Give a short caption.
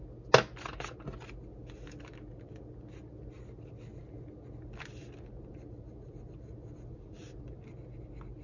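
Pencil scratching lightly on paper in short strokes as a sketch is drawn.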